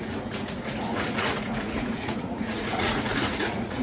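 Rustling and crinkling of plastic and paper packaging being handled and unwrapped. The rustling comes and goes, loudest about one and a half seconds in and again about three seconds in.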